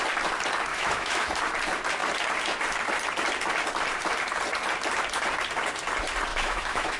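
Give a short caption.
A last piano chord dies away.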